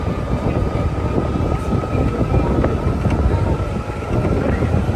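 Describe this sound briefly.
Open electric sightseeing cart driving off: rumbling wind and road noise on the microphone, with a thin electric-motor whine that slowly rises in pitch as the cart picks up speed.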